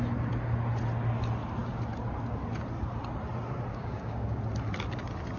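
A steady low engine hum with a wash of outdoor noise, and a few light clicks and rustles as a small saddlebag and tools are handled on the pavement.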